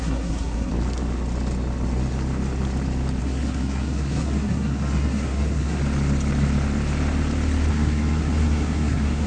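Farm buggy's engine running steadily while it drives along, a low, even engine note.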